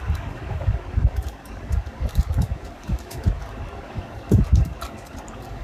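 Eating and food-handling noises: irregular small clicks and soft low knocks, like utensils, containers and food being handled on a table, with the strongest knocks about a second in and again past the middle.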